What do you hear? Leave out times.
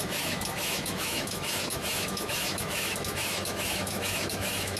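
Multi-head SMT pick-and-place machine placing components on LED tube-light boards: its row of placement heads cycles in a rapid, even clicking rhythm over a steady machine hum.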